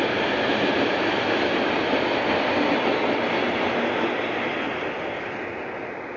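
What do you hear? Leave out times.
Long freight train hauled by red SBB electric locomotives running through a station.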